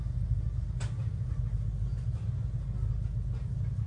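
Steady low rumble of a boat's engine heard from on board, with one sharp click about a second in.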